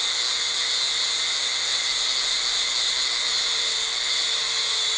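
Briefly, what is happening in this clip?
Electric angle grinder with a high-grit flap disc grinding the old clear coat off a Pontiac Fiero's cast aluminium wheel: a steady motor whine over a hiss of abrasion.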